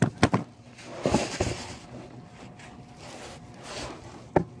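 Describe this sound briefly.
Handling noises from hands working under a zero-turn mower's frame.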